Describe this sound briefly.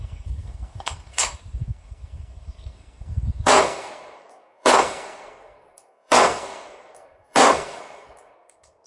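Sig Sauer P226 pistol fired in two strings of four shots from the holster.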